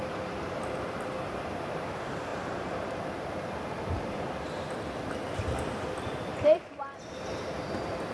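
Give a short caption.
Table tennis rallies: the plastic ball clicking sharply off the table and the players' rubber bats, in a large hall with a steady background hum.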